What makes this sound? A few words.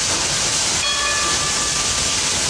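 steam locomotive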